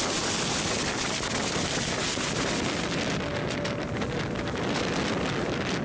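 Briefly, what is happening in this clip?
Strong high-mountain wind driving snow past the microphone.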